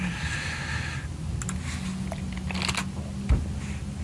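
A few faint computer keyboard keystrokes, sharp single clicks in the second half, typing a terminal command, over a low steady hum.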